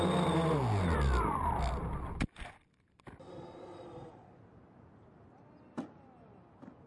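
Quadcopter motors and propellers whining steadily, then winding down in pitch as the power is cut mid-flight, ending in a sharp crack of impact about two and a half seconds in. After that only faint outdoor sound, with one short knock later on.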